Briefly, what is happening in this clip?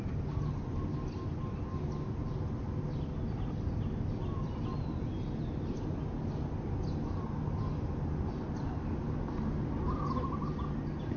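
Outdoor ambience: a steady low background rumble with scattered short bird chirps, three of them clearer than the rest.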